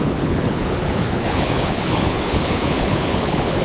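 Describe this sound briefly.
Ocean surf breaking and washing over a rocky shore: a loud, steady rush of whitewash.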